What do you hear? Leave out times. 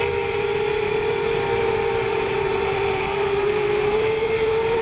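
FPV quadcopter's electric motors and propellers whining, close to the onboard camera.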